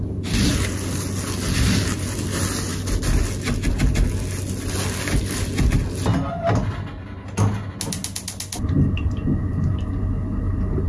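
Plastic-gloved hand and tongs pressing white fish fillets into panko breadcrumbs: a rustling, crackling handling sound. Near the end comes a quick even run of about eight clicks, under a second long, typical of a gas stove's igniter sparking.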